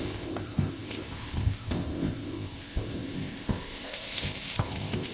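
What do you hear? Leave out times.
Diced onion and garlic sizzling in hot oil in a skillet, with a wooden spoon stirring and clicking against the pan.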